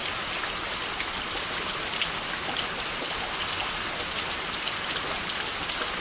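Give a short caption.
Steady rain: an even hiss with many scattered drops striking close by, as water drips from a roof edge.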